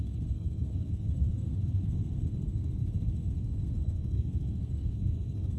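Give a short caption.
Helicopter rotor and engine heard from inside the cabin: a steady low rumble with no let-up.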